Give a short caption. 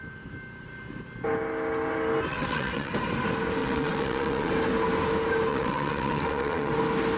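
A Union Pacific freight locomotive's air horn sounds a chord in the grade-crossing pattern: a long blast, a short one.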